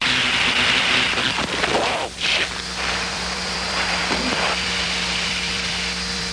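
F-16 cockpit audio on the HUD tape: a steady rushing jet-flight noise with a steady hum underneath. It cuts in abruptly a moment in and dips briefly about one and a half seconds in, then carries on a little quieter.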